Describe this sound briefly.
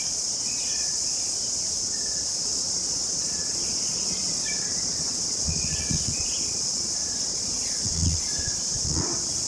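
Steady high-pitched insect chorus.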